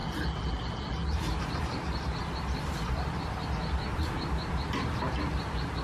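A knife tapping on a wooden chopping board as vegetables are cut, with two sharper chops about five seconds in. Under it a steady low hum and a rapid, regular high chirping about four times a second.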